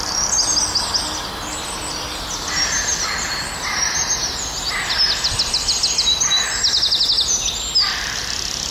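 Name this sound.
songbird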